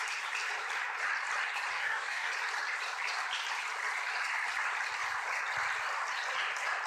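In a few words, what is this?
audience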